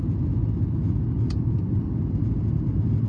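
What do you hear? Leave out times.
Steady low roar inside the cabin of a Boeing 737 MAX 8 in flight: the drone of its CFM LEAP-1B turbofan engines mixed with airflow over the fuselage.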